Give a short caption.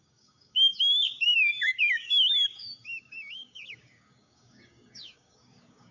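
Oriental magpie-robin (kacer) singing: about five short bursts of rapid notes that sweep up and down in pitch.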